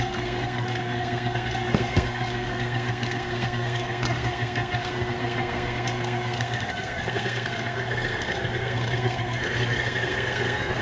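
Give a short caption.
KitchenAid Classic stand mixer running steadily with a drum shredder attachment, shredding chunks of chilled cheddar.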